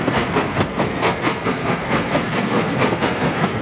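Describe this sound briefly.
Passenger coaches of a steam-hauled train rolling past, their wheels clattering rapidly over the rail joints.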